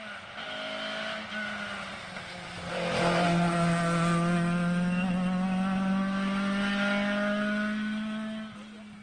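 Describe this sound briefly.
Rally cars on a tarmac special stage coming through one after another at full throttle, engines revving hard and climbing through the gears with quick drops in pitch at each shift.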